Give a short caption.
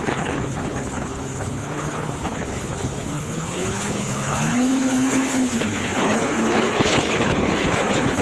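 Snowmobile engine revving up and easing off a couple of times.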